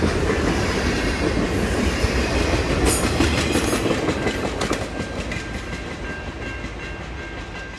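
Freight cars rolling past on the rails, wheels clacking over the rail joints. The last car goes by about three and a half seconds in, and the sound then fades steadily as the train pulls away.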